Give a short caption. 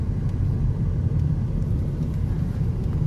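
A moving car heard from inside the cabin: a steady low rumble of engine and tyres on the road.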